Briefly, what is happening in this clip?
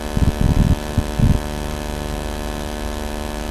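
Loud, steady electrical mains hum: a buzz with many evenly spaced overtones, broken by frequent short low pops and thumps.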